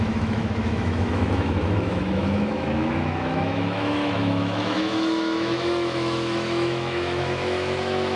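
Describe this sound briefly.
Supercharged engine of a modified 4x4 pulling truck revving up under load as it pulls the sled.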